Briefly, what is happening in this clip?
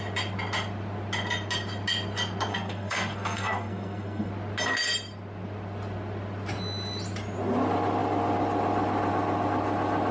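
Scattered metal clinks and knocks as a hook spanner works the milling machine's ER40 collet and the tap is taken out.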